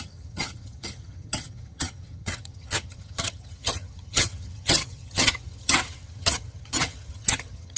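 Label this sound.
cutting tool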